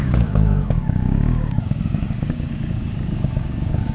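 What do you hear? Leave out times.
Trials motorcycle engine running close by at low revs.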